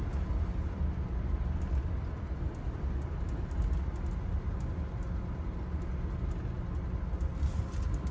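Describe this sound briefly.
Steady low rumble of a 1978 Cadillac Coupe DeVille cruising at an even speed, its V8 engine and tyre noise heard from inside the cabin.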